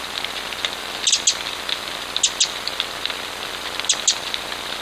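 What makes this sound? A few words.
bird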